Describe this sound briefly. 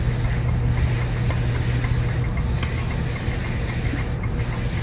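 Steady low hum with an even hiss: background noise of lab equipment and ventilation.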